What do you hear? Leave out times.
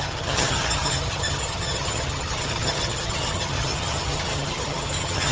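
The 1990s Mitsubishi diesel engine of an old medium bus is running hard at road speed, heard from inside the cabin. It makes a steady low drone with road noise and a few short rattles or knocks.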